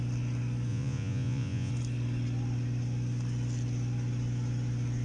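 A steady low mechanical hum, like a motor running at constant speed, unchanging throughout.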